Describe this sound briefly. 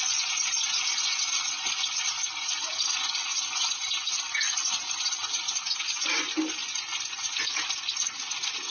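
Chuda (poha) tikkis shallow-frying in hot oil in a steel kadai, a steady crackling sizzle.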